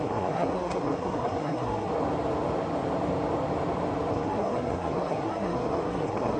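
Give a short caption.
Tarnow TUJ50M centre lathe running under power: a steady mechanical hum with gear tones and a few light clicks.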